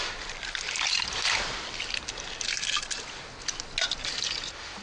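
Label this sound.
water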